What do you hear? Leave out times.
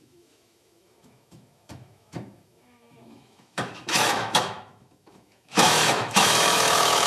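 Handheld power drill driving screws into the wooden frame of a workbench.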